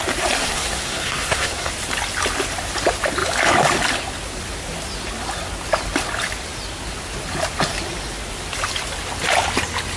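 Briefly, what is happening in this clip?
Muddy pond water splashing and sloshing as people wade through it and stir it with their hands.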